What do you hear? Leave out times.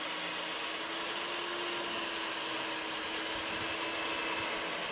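Electric diamond core drill on its rig stand running steadily, its water-cooled core bit cutting into concrete.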